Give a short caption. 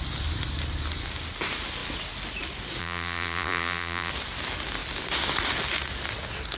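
Open wood fire crackling and hissing, and a whole duck sizzling as it roasts over glowing embers, with scattered sharp pops.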